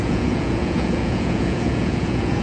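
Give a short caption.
Engines of a field of junior sprint cars and ATVs running together at low speed on a dirt track, a steady low drone.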